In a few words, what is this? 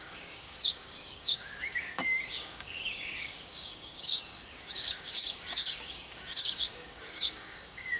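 birds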